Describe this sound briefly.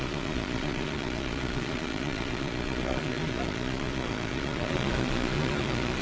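An engine running steadily at idle, a constant low hum.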